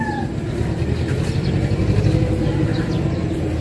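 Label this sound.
rooster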